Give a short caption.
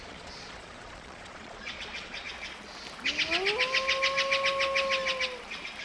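Woodland wildlife calls: several bursts of a high, fast-pulsed trill.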